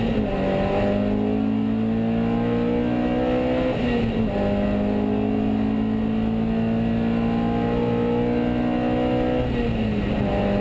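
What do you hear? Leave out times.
Alfa Romeo Alfasud race car's flat-four engine heard from inside the cabin, running hard at high revs, the revs dropping and climbing again several times between long steady flat-out stretches.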